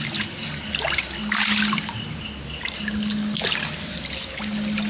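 Shallow pond water splashing and sloshing as a cast net holding fish is handled in it, with the loudest splash about one and a half seconds in. Under it are a steady high-pitched insect buzz and a low hum that comes and goes.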